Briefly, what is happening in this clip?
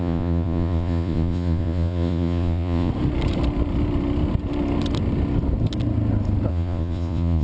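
Dirt bike engine running hard, heard from on the bike. The revs rise and fall repeatedly as the rider works the throttle and gears, with a few sharp knocks from the bike over the rough trail.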